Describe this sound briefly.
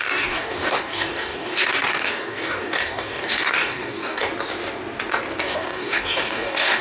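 Pages of a large hardcover picture book being turned one after another: repeated short paper swishes, some ending in a sharp paper snap.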